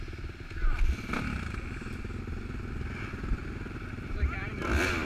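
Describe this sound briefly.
Motocross bikes on the starting gate, the rider's Yamaha among them: engines running low and uneven with scattered clicks and clatter.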